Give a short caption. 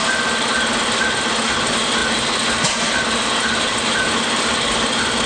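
Large single-cylinder stationary engine turning over slowly on compressed air, a steady loud hiss and rush with a faint slow beat beneath. It is not going fast enough to lift its governor.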